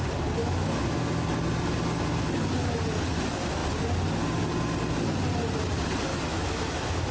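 Steady engine and road noise of a vehicle on the move, with a strong low rumble.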